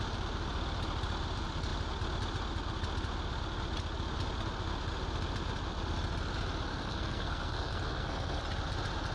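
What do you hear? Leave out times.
Core drilling rig running steadily under power while boring, its engine note loud and continuous.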